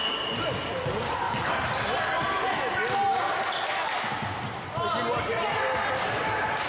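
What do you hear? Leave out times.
A basketball bouncing on a hardwood gym floor under steady, overlapping chatter and shouts from players and spectators, echoing in a large gym.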